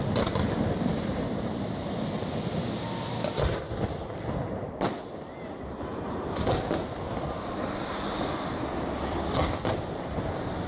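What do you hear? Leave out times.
Aerial firework shells bursting in a display: about a dozen sharp bangs at irregular intervals, some in quick pairs, over a steady hiss of burning stars.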